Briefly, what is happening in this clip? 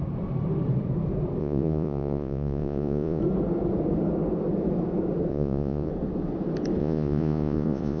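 Steady city road traffic noise mixed with wind on the microphone from a moving bicycle, with a few short sharp clicks along the way.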